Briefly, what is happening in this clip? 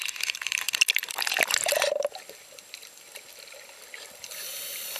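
Underwater sound on a scuba dive.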